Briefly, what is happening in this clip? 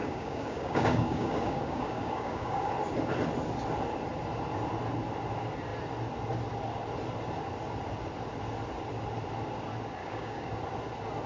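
Electric commuter train running at speed, heard from inside the car behind the front window.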